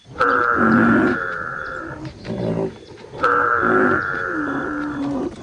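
Elephant trumpeting: two long calls of about two seconds each, with shorter, lower calls between and after them.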